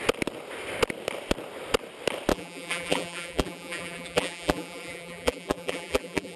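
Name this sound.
pistol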